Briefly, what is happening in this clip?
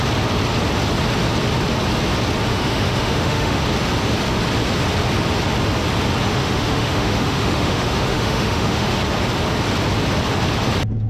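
John Deere 9670 combine harvesting corn with a 12-row corn head: a steady drone of engine and threshing machinery.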